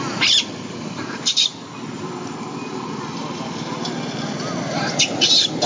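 Baby macaque screaming in short, shrill bursts, about five in all: distress cries of a frightened infant just after a bath.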